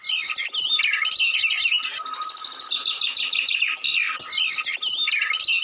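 Many small birds chirping and twittering at once in a busy chorus of quick rising and falling chirps, starting suddenly.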